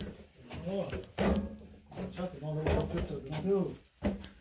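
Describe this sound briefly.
Voices talking in short phrases, broken by a few sharp knocks.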